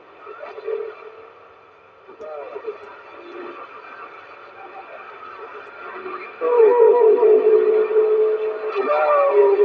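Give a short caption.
CRT SS-9900 CB radio on AM in the 27 MHz band receiving distant stations: distorted voices through static, fading in and out between stretches of hiss.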